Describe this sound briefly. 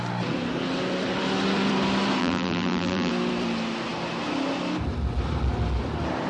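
Heavy diesel machinery running.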